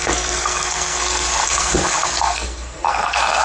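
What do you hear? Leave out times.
OKKA Turkish coffee machine's pump filling the pot with water. After a short beep it runs steadily.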